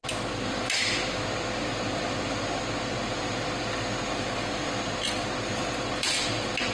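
Wheel glass cutter working sheet glass: a steady hiss, the wheel 'singing', with five sharp glassy clicks, the loudest about a second in and three close together near the end.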